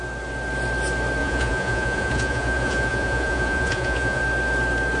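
A steady sine-wave tone of about 1.6 kHz from a signal generator, amplified by a TDA2030 amplifier board and played through a vintage Realistic two-way speaker, over a low hum. A few faint clicks come through it.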